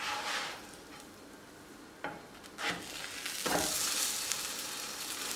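A butter-fried sandwich being flipped with a spatula in a nonstick pan, with butter sizzling throughout. A soft scrape as the spatula slides under comes first, then light knocks about two, three and nearly three and a half seconds in as it is turned over. The sizzle grows louder once the unbrowned, buttered side lands in the hot butter.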